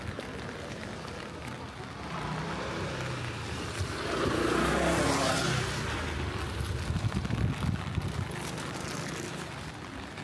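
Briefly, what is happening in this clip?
A motor scooter passes close by.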